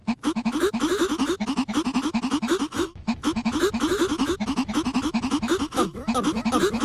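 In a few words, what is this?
voice sample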